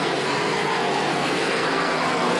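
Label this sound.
race car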